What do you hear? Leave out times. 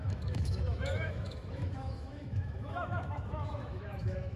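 A basketball bounces on an indoor court floor in several sharp thuds as it is dribbled and played, while players call out on the court.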